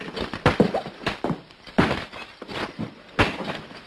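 Swords clashing in a staged fight: a rapid, irregular run of sharp strikes, more than a dozen in four seconds, some ringing briefly.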